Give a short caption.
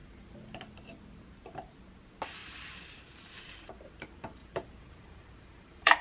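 Kitchen prep sounds at a glass jar: light taps and scrapes of a wooden spoon pushing chopped strawberries in.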